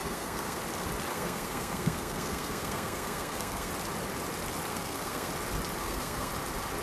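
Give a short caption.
A quieter stretch with a few faint ticks.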